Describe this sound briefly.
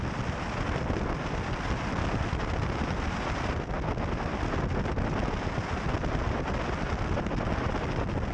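Loud steady roar of a navy assault craft underway: engine noise mixed with wind buffeting the microphone.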